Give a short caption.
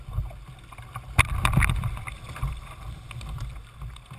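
Whitewater rushing and splashing against the hull of a Jackson Coosa sit-on-top kayak running a rapid, with several loud splashes hitting the boat.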